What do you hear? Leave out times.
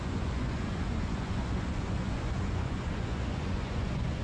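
Waterfall in heavy monsoon flow: a steady, dense rush of water pouring down rock into a churning pool.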